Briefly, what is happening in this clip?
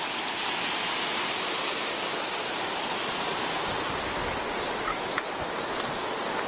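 Garden fountain water splashing and running in a stone canal.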